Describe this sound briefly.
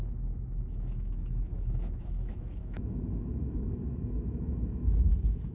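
Steady low road-and-engine rumble heard from inside a moving vehicle.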